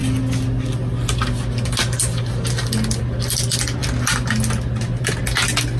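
Small plastic doll accessories and a clear plastic bag being handled: a few sharp clicks and crinkles from about two seconds in, over a steady low hum.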